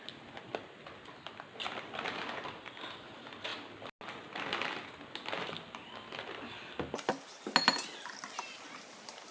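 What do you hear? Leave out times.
Eating and drinking noises: snack chips crunched and their plastic bag crinkled, with glasses and a plastic soda bottle knocking and clicking.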